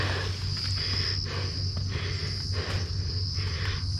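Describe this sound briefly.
Steady night chorus of insects at one high pitch.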